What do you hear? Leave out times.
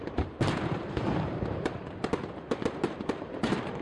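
Aerial fireworks display.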